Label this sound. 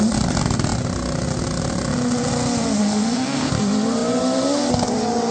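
race car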